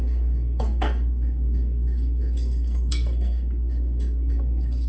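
Small clinks of a metal measuring spoon against a spice jar and a stainless saucepan, with one sharp tap about three seconds in, over a low steady hum.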